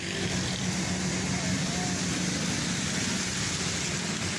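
Heavy monsoon rain falling steadily on a flooded road, with vehicle engines running underneath.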